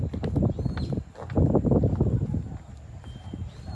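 Wind buffeting the microphone in uneven gusts, strongest about halfway through.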